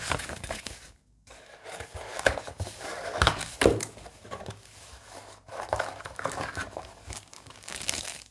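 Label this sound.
paper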